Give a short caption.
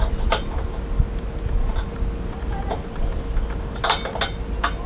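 Sharp metallic clicks of a 12 mm wrench working the nut of the small pressure pipe at an air compressor's pressure regulator.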